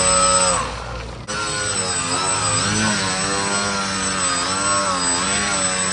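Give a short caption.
Electric motor and propeller of a small foam 3D RC plane (3D-T79) holding a nose-up hover, the whine rising and falling in pitch as the throttle is worked.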